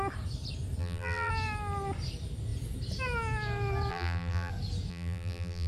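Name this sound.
kitten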